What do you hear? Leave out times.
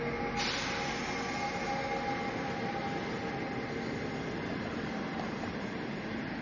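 Locomotive-hauled passenger train passing close by, its coaches' wheels running steadily on the rails.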